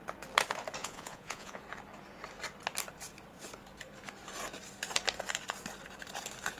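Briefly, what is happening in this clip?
A sheet of origami paper being folded and creased by hand: faint, irregular crinkling and rustling.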